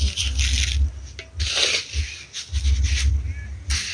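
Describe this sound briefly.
Wind buffeting the phone's microphone in irregular gusts, with a deep rumble coming and going and bursts of rustling hiss.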